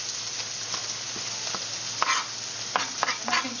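Chicken pieces frying in a pan, a steady sizzling hiss. Over it come a few sharp knocks of a knife chopping parsley on a plastic cutting board, the loudest about two seconds in.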